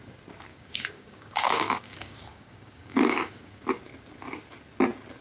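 Close-miked biting and chewing of crisp pizza crust: a long crunch about one and a half seconds in, another about three seconds in, then softer chewing with short mouth clicks.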